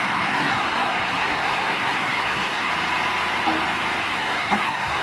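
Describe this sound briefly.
Scania tipper truck's diesel engine running steadily as the hydraulic ram raises the loaded dump bed.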